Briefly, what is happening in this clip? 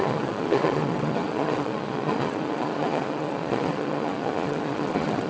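Former Keio 3000-series electric train running at steady speed, heard from inside the car: an even rumble of wheels on track with a steady hum from the drive.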